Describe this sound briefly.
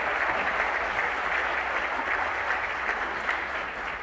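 Audience applause: a few scattered claps.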